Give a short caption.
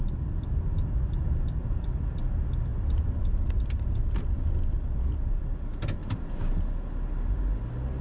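Car on the move: steady road and engine rumble.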